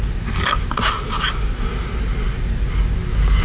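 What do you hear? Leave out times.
Handling sounds of small hard objects being moved about on a table: scattered sharp clicks, taps and scrapes.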